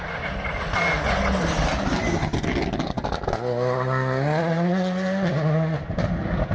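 Rally car coming through a corner and accelerating hard away, its engine note climbing in pitch, dropping briefly at a gear change about five seconds in, then climbing again.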